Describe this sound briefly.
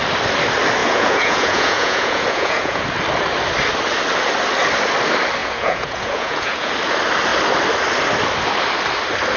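Small waves washing and breaking onto a sandy lake shore, a steady surf that swells and eases, with a large dog splashing as it wades through the shallows.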